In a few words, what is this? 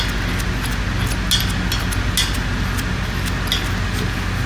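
nut and bolt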